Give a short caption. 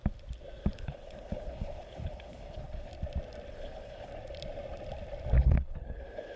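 Muffled underwater water noise picked up through a GoPro's waterproof housing.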